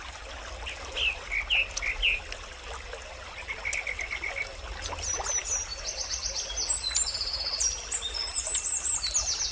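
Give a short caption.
Birds calling.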